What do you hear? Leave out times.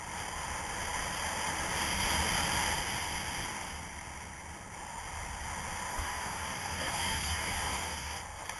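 Wind buffeting the camera microphone and skis hissing over packed snow on a downhill run.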